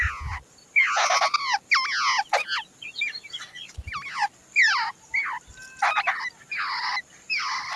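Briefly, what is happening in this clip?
Babblers calling at the nest.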